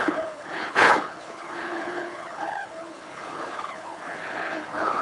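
A flock of common cranes calling in flight overhead, many short trumpeting calls overlapping. Two brief bursts of noise come in the first second or so, the louder about a second in.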